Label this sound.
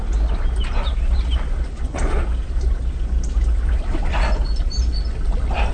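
swimming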